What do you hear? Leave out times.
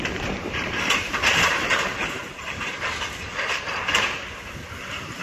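Tracked hydraulic excavators working demolition rubble: diesel engines running under a steady low rumble.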